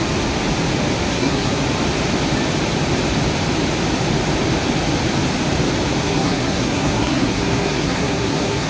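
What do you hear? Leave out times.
River water pouring over a low weir, a steady rush of white water.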